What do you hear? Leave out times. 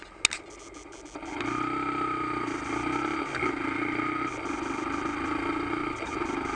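Motorcycle engine idling at a traffic light.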